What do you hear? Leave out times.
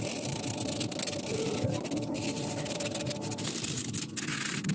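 A stiff hand brush scrubbing back and forth over the dry dead wood of a privet bonsai trunk, scraping off old lime-sulfur-treated and charred wood.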